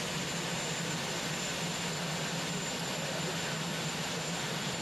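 Marine One helicopter running on the ground, its engines and turning rotor making a steady, even noise with a thin high whine.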